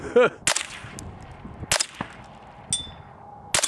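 Three gunshots from a magazine-fed gun fired in steady succession, a little over a second apart. Just before the first shot comes a short, falling whoop of a voice.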